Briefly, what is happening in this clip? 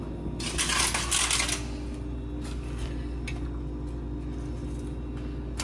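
Kitchen handling noises: three short rustling, clattering bursts.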